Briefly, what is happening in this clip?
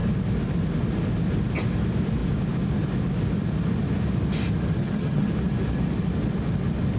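Cabin noise inside an Embraer E170 jet airliner on final approach with its landing gear down: a steady low rumble of airflow and engines.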